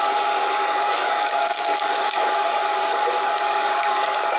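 Scattered light clicks of small tools being handled on a circuit board while a fuse is bridged with a wire, over a steady high-pitched whine.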